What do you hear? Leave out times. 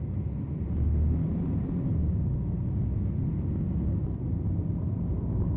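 Cummins ISL9 diesel engine of a 2010 NABI 416.15 (40-SFW) transit bus, heard from the rear of the bus as it drives under power.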